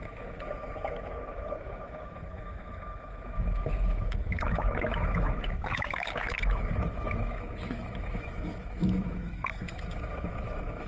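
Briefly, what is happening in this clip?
Muffled underwater rushing and bubbling of sea water against a GoPro in its waterproof housing, with irregular knocks and bumps on the housing and a faint steady hum from the boat.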